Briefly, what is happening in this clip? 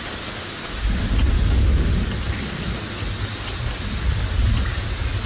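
Steady downpour of heavy rain with a continuous hiss, and rolling thunder underneath.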